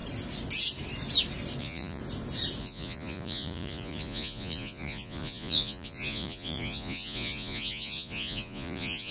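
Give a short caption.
A flock of Fischer's lovebirds chattering in an aviary.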